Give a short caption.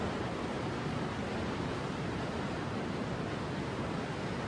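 Falling water of a large waterfall rushing steadily, an even, unbroken noise without breaks.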